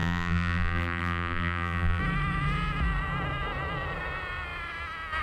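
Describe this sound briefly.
A wavering, insect-like buzzing whine over a low rumble, from the anime's sound track.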